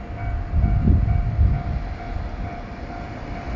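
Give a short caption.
Outdoor rumble of road traffic and wind, with a single-car diesel railcar approaching in the distance.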